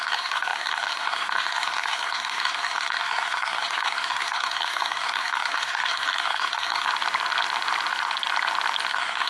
hydrophone recording in Mooste lake Estonia